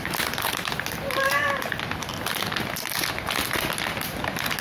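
Clear plastic packaging crinkling irregularly as the wrapped boost-converter circuit board is handled and turned over. A short high call, rising then falling, comes about one and a half seconds in.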